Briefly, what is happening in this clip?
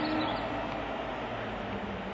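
A Group H modified saloon car's engine revving hard and dropping off again and again as it accelerates and brakes through the slalom gates.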